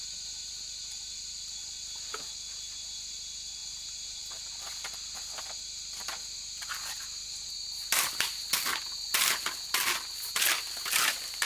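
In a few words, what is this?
digging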